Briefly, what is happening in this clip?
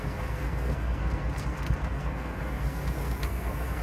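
Sportfishing boat's engine running steadily under way, a low even drone with water noise over it.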